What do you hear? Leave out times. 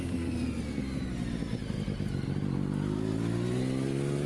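Yamaha MT-09's three-cylinder engine through an Akrapovic Racing Line full exhaust, ridden past repeatedly: the engine note climbs several times as the bike accelerates, drops back at gear changes and falls away as the rider eases off.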